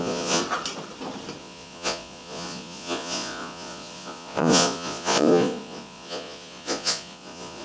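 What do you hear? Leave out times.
Knocks and rattles of hands handling a washing machine's plastic pressure switch and its hose and clip inside the cabinet.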